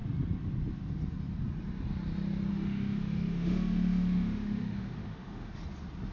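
A passing motor vehicle's engine, its hum swelling about one and a half seconds in and fading about four and a half seconds in, over a steady low rumble.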